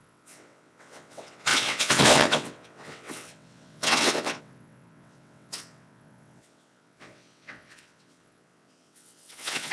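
Plastic toy pieces and LEGO bricks clattering as they are tossed and rummaged in plastic storage bins, in two loud bursts early on and a second apart. Near the end, a paper flour bag rustles as it is pulled out of a cupboard.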